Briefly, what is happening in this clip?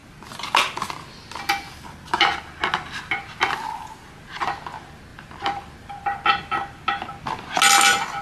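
Small zinc-alloy pin badges clinking and tapping as they are handled: a run of separate light clicks, some with short metallic rings.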